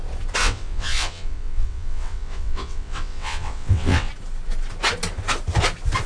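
Scattered short rustles and clicks of hands working at close range, several coming in a quick run near the end, over a steady low hum.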